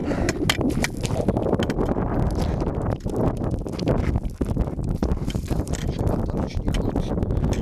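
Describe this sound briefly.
Footsteps crunching on loose limestone gravel and stones, a dense run of sharp clicks and scrapes over a heavy low rumble on the microphone.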